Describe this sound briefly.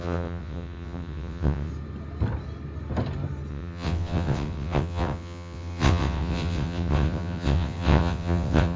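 Mack LEU McNeilus garbage truck's diesel engine idling steadily, while plastic garbage carts are tipped by hand into its steel Curotto-Can carry can with a run of loud bangs and clatters.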